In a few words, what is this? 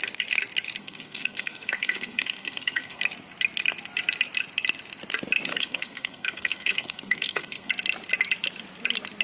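frying oil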